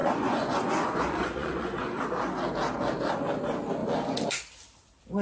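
Small handheld butane torch flame hissing steadily as it is passed over wet poured acrylic paint; the hiss cuts off suddenly near the end.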